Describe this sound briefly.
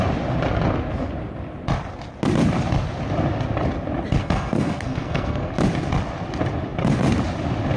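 Fireworks display.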